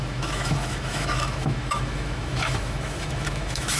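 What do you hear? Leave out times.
Handling noise from unpacking: scattered taps, scrapes and rustles of a cardboard box and a mesh pouch being handled.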